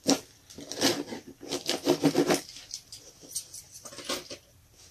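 House key scraping and slicing through the packing tape of a cardboard box: a run of irregular scratches and ticks, most of them in the first half, a few more around four seconds in.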